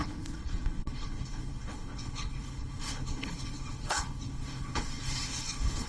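Handling noise from a phone camera being adjusted by hand: scattered clicks and a sharp knock about three and a half seconds in, over a steady low hum.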